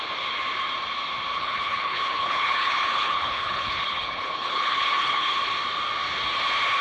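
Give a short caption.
Pratt & Whitney TF33 turbofan engines of a B-52H Stratofortress at taxi power: a steady jet whine over a broad rushing noise, growing a little louder as the bomber taxis past.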